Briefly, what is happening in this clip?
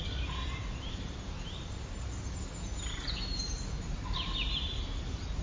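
Several wild birds singing and calling in spring woodland, a scatter of short chirps, whistled notes and trills, over a steady low rumble.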